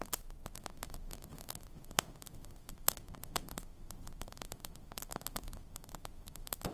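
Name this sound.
campfire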